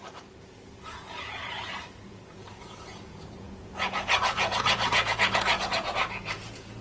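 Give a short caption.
Metal needle tip of a fine-tip glue applicator bottle scratching and tapping on paper as glue is dotted on, in short scratchy strokes.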